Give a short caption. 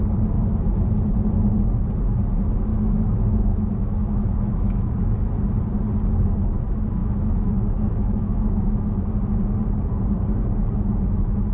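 Steady low rumble of a car's engine and tyres at highway cruising speed, heard from inside the cabin.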